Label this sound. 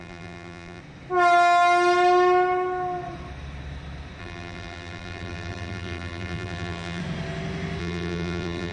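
locomotive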